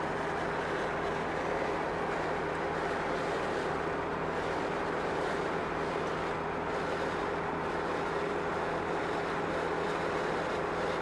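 A vehicle running steadily: an even noise of travel with a constant low hum under it, holding the same level and pitch throughout.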